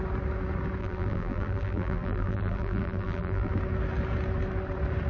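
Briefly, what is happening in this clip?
A vehicle running steadily: an even rumble under a constant hum of several held tones, with no change in speed or pitch.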